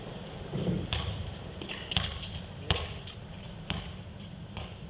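A basketball bouncing on a concrete court as a player dribbles, sharp bounces about once a second, over a steady low rumble.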